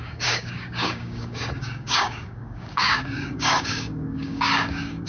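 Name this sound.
breathing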